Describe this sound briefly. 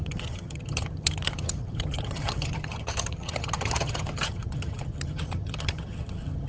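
Sterile suction catheter kit's paper-and-plastic peel pack being pulled open and handled: a run of crinkles and small crackles that goes on throughout, over a low steady hum.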